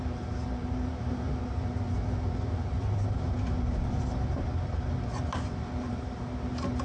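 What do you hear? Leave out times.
Steady mechanical hum in the shop, with a few light clicks and knocks as glued wooden box parts are handled and fitted together.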